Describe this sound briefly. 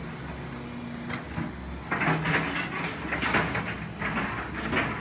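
Doosan hydraulic excavator's diesel engine running steadily while its bucket crushes and drags a fabric-covered metal awning frame, with repeated crunching, scraping and clattering.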